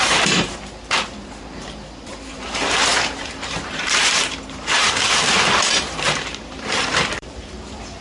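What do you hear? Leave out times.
Intermittent handling noise.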